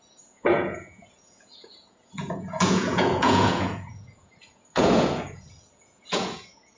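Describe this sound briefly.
Paint cans being set down and clamped on the metal plate of a paint shaker, and the shaker's door being shut: a string of separate knocks and clunks.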